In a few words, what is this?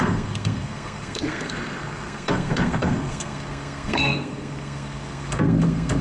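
hammering metal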